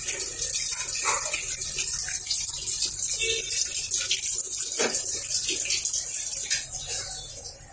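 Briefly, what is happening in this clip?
Water pouring into the tub of a Videocon top-loading washing machine as it fills, a steady hiss with spattering.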